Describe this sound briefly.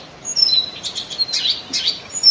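Birds singing at night, a dense, unbroken stream of quick, high chirps and whistles.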